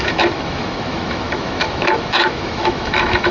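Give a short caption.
Scattered clicks and taps of a Lawn-Boy carburetor being handled and fitted back onto the mower's engine by hand.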